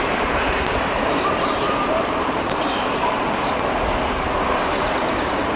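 Steady outdoor background noise with a small bird chirping high and twittering, ending in a quick run of rapid notes.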